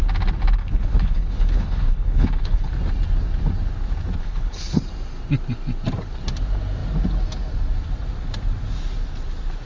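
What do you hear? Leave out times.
Inside a moving car's cabin: steady low rumble of the car driving along, with a few light clicks and knocks over it.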